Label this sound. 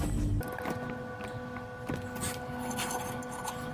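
pencil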